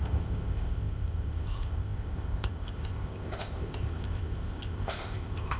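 Knife and fork clicking and scraping against a cast-iron steak hot plate, a dozen or so short clicks, over a steady low rumble.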